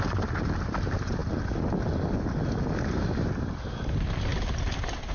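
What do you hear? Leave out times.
Wind buffeting a camera microphone on a mountain bike descending a dirt trail, a steady low rumble, with tyre and frame noise and scattered sharp clicks and rattles as the bike runs over bumps.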